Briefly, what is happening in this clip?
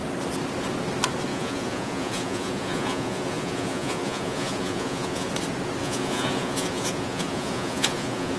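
Paper crinkling and crackling as fingers fold and press creases into a strip of printed copy paper.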